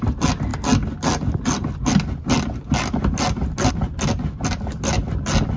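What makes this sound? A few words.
ratchet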